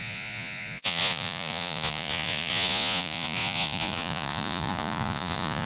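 Airplane engines running with a steady low drone and a high whine, cutting in abruptly and loud about a second in, as the plane moves slowly on the airstrip before take-off.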